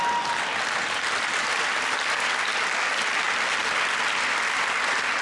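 Audience applauding, dense steady clapping after a punchline.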